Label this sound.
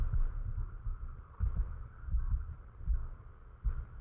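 thumps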